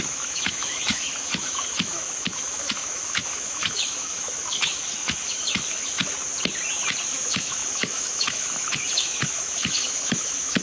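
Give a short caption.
Pestle pounding red chillies, garlic and peppercorns in a stone mortar for a hot pepper sauce.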